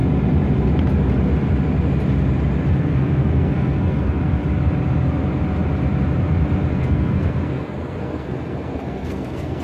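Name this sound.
airplane engine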